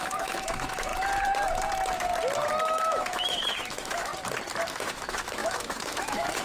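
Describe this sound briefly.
A small outdoor crowd clapping and cheering, with voices calling out in long shouts over the clapping.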